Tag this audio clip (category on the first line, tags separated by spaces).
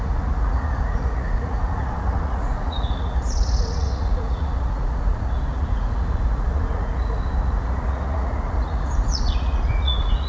Soundscapes > Nature
alice-holt-forest meadow nature phenological-recording